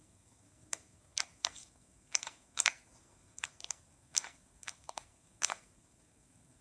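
A silver-capped cosmetic bottle handled and turned in the hands: about a dozen small, irregular clicks and taps, the loudest about two and a half seconds in.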